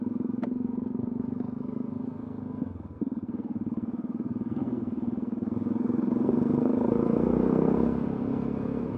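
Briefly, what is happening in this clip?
Motorcycle engine heard from the rider's seat while riding, its note rising and falling with the throttle.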